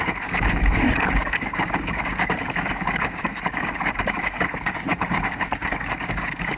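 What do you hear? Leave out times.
Water rushing along a sailboat's hull and wind buffeting the bow-mounted microphone, sped up fourfold, with a few louder thumps from the bow meeting waves.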